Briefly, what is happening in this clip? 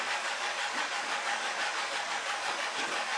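Laser engraver running as it etches a design into a metal water bottle turning on its rotary attachment: a steady mechanical whir.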